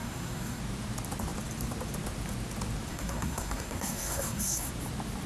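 Typing on a computer keyboard: a run of quick key clicks as a user name and password are entered. A brief, louder hiss comes about four seconds in.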